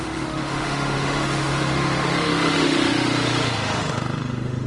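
Quad bike (ATV) engines running as the machines pull away and ride at low speed, their pitch drifting slowly up and then back down.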